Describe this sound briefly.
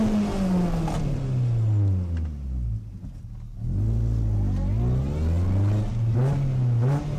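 Car engine heard from inside the cabin, revved repeatedly while the car stands still: its pitch climbs and falls in a few long sweeps, with bursts of quick short blips in between.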